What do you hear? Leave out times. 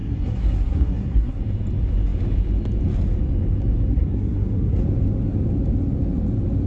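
Steady low rumble inside the cabin of a Boeing 737-800 rolling out on the runway after landing, its wheels running on the pavement and the engines spooled down.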